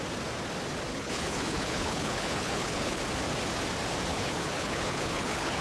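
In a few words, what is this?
waterfall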